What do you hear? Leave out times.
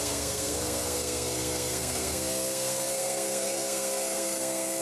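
Pickup truck's engine at full throttle, hauling a weight-transfer sled in a truck pull.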